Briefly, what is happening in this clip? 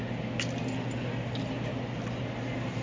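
A steady low hum with a few light, scattered clicks and clinks.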